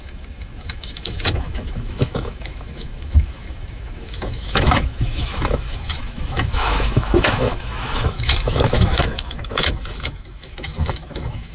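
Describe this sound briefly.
Irregular clicks, taps and rustles of hands handling car wiring and tape.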